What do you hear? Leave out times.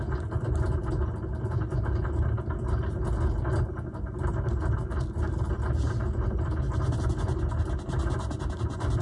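A steady low rumble, like a machine running, with faint rubbing and light taps from a glue stick being worked over paper scraps.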